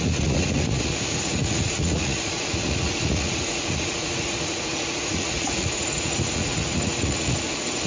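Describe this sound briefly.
Acctek AKG1212C automatic tool-change CNC router running: a steady hiss and hum from the spindle and machine.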